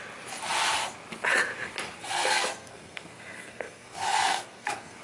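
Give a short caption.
A domestic cat hissing in several short bursts at a handheld vacuum pushed toward it, a defensive warning, with a few sharp clicks in between.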